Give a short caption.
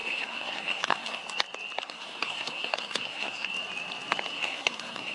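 A steady high-pitched trilling chorus of many small calling animals, with scattered sharp clicks throughout.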